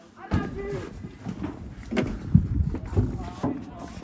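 Voices of players and spectators calling out across an outdoor football pitch, with a few sharp thuds about halfway through.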